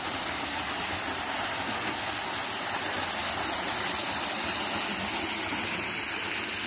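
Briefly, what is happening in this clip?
Small waterfall with a low off-season flow.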